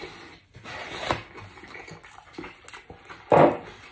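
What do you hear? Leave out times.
A person chewing a big mouthful of burger, with small mouth clicks and onion rings being picked out of a takeout tray.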